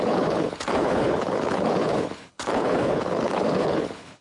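A barrage of daytime firework cakes firing their tubes of coloured powder, hundreds of small blasts merging into one dense crackling din. It comes in three long stretches, with a short dip about a second in and a sudden gap about halfway, and stops just before the end.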